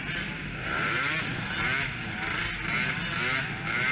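DRR 50 youth quad's small engine running and revving up and down several times as it rides slowly across a dirt floor.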